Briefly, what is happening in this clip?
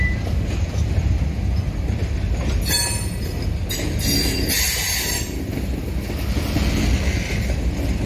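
Freight train of boxcars and covered hopper cars rolling slowly past, a steady low rumble of steel wheels on the rails.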